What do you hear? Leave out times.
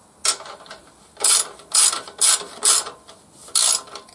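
Hand socket ratchet clicking as a bolt is wound in at the horn mount.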